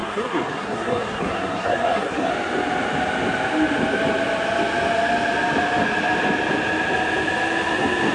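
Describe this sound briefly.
JR East E233-3000 series electric multiple unit pulling out and gathering speed.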